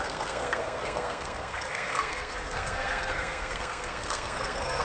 The Holy Brook behind the Library in Reading on cloudy Tuesday afternoon. Sony M10 Rode Videomic ProX
Reading, UK